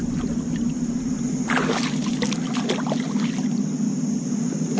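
Hooked bass splashing and sloshing at the surface beside a kayak as it is reeled in, with the sharpest splashes about one and a half seconds in. A steady high insect chirring sounds behind it.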